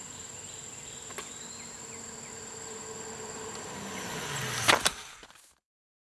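A steady high-pitched trill of insects. A loaded touring bicycle grows louder as it approaches and goes by close about four and a half seconds in, with two sharp clicks as it passes. Then the sound cuts off to silence.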